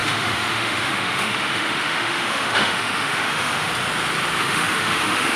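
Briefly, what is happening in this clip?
Road traffic passing on a wet road in the rain.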